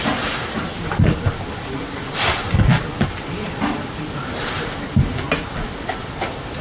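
A few short, low thumps and soft rustles, the loudest about a second in, from a dog shifting its weight on an inflatable balance disc and foam platform on a carpeted floor.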